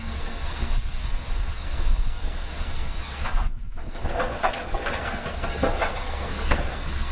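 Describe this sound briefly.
Heavy earthmoving machinery, a bulldozer and dump trucks, running steadily under load.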